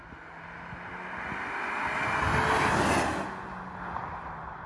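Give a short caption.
Cupra Formentor driving past at speed in Cupra drive mode.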